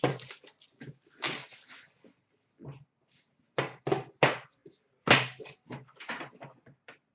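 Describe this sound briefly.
Hockey trading card boxes and foil packs being handled and opened by hand: an irregular run of clicks, taps and crinkling wrapper noise.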